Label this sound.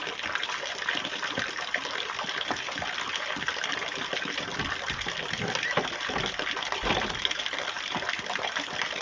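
water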